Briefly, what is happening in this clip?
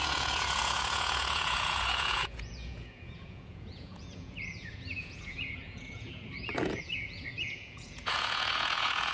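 Small electric motor and plastic gearbox of a toy truck whirring in long spells.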